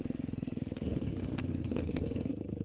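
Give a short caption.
Quad bike (ATV) engine running under load on a steep rocky climb, the revs rising and falling as the rider works the throttle.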